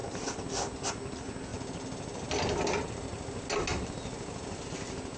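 Cooking oil heating in an aluminium pressure cooker on an electric stove, giving off a few scattered crackles and pops, with two short louder clusters of crackling a little past the middle.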